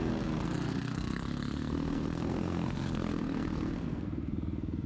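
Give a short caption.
Yamaha dirt bike engine running under way on a trail ride, revving up and down as it changes pitch, with other ATVs and dirt bikes running close by.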